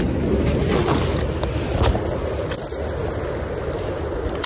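A fishing rod being handled on concrete: a sharp knock about one and a half seconds in and a couple of lighter clicks later. Under them, a steady high-pitched insect trill and low background noise.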